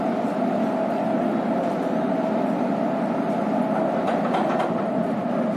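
WAP-4 electric locomotive standing with its machinery running, a loud steady hum. A few short clanks come about four to four and a half seconds in.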